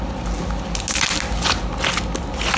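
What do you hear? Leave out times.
Sand slime being squeezed and stretched by hand, giving a quick run of small crackling clicks and pops.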